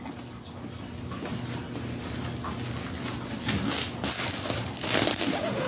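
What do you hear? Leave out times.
Plastic shrink wrap crinkling and rustling irregularly as it is cut with scissors and pulled off a box.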